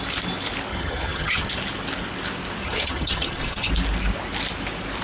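Clear plastic wrap being pulled off a small box and crumpled by hand: irregular, scattered crinkles and crackles.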